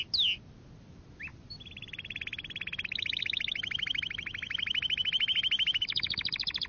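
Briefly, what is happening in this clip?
Domestic canary singing a long run of fast trills and rolling phrases of rapidly repeated high notes.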